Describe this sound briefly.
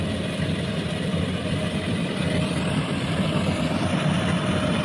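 Combine harvester running steadily while cutting rice.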